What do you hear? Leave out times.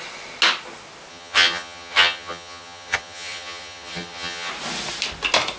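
Handling sounds at a desk: a few separate sharp taps and knocks.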